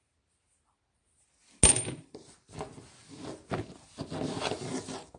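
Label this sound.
stones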